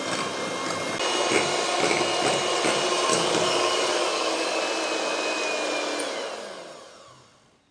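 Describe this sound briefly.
Electric hand mixer whirring as its beaters whip cream in a glass bowl.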